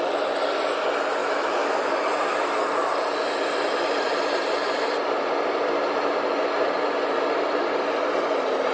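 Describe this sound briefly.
Hydraulic pump of a radio-controlled Liebherr 970 model excavator whining steadily as the machine digs and swings its bucket in mud.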